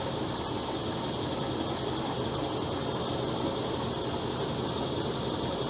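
Dodge pickup's 5.9-litre Cummins turbodiesel inline-six running steadily and loudly at an even pitch.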